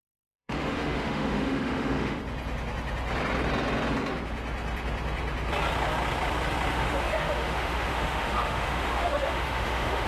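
After about a second of silence, roadside noise: a motor vehicle's engine running steadily with a low hum, and people talking in the background.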